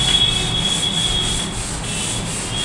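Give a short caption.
A blackboard duster wiping chalk off a chalkboard in repeated strokes.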